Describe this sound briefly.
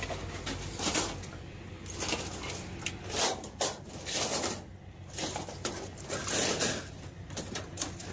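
Sheet-metal scrap being thrown off a pickup bed onto a scrap pile: repeated clangs and crashes of steel panels and cabinets, irregular and many over the stretch, above a steady low engine hum.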